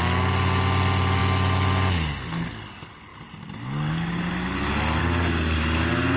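Paramotor engine and propeller revving up and holding a steady high pitch, dropping back to a low idle about two seconds in, then revving up again and holding full power as the wing is pulled up for takeoff.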